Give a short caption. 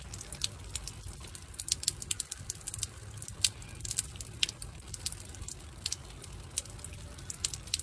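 Wood campfire crackling: irregular sharp pops and snaps over a low, steady rumble of flames.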